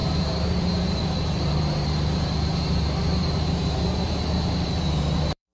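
Steady mechanical hum with a faint high whine over a soft hiss, unchanging, cutting off abruptly near the end.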